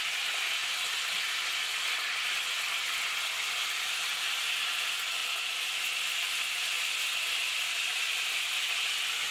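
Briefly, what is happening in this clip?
Hot oil sizzling and crackling steadily in a frying pan as kupaty sausages fry.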